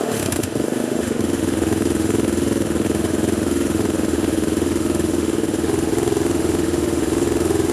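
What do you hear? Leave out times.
Honda TRX450R's single-cylinder four-stroke engine, through a DASA Racing shorty exhaust, idling loud and steady.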